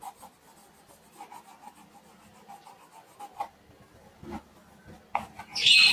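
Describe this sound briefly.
Colour pencil shading on paper: a run of soft, quick strokes.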